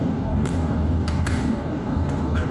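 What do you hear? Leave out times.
Kitchen shears snipping and cracking through the hard shell of a cooked crab leg: a few separate sharp snips.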